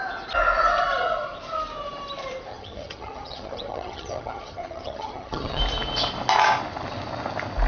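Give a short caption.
Chickens around a farmyard, with a rooster crowing a few times and hens clucking, over scattered knocks.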